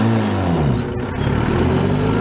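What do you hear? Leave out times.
Open-wheel race car's engine heard from the cockpit under hard acceleration out of a corner.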